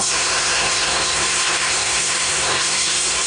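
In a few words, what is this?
air blow gun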